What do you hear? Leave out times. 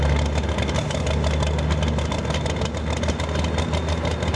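Pulling tractor's diesel engine during a pull.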